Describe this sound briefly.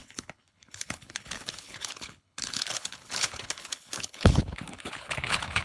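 Packaging handled during an air-mattress unboxing.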